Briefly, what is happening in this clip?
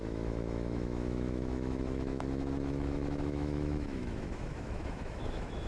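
KTM Duke 390's single-cylinder engine pulling hard through its stock exhaust, heard from the saddle.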